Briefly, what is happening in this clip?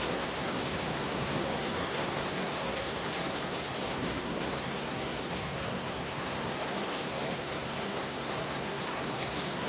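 Steady rain falling on a window, an even hiss with no thunder.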